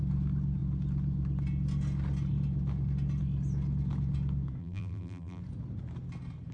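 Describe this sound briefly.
Horses' hooves clip-clopping on a paved boat ramp as a two-horse team pulls a buggy and boat trailer, coming in clusters of steps. A vehicle engine idles low and steady underneath.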